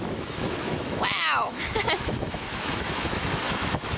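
Strong wind buffeting the microphone over rough, breaking seas rushing past a sailing yacht, with the wind gusting around 40 knots. A short falling pitched sound comes about a second in.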